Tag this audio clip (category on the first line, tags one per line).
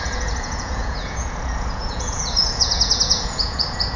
Soundscapes > Nature
raspberry-pi
meadow
alice-holt-forest
phenological-recording
field-recording
nature
soundscape
natural-soundscape